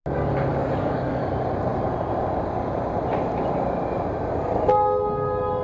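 Half a second of dead silence, then a Bajaj Pulsar NS 200 motorcycle running in heavy city traffic with a steady engine hum. About four and a half seconds in, a vehicle horn sounds a long steady multi-tone blast.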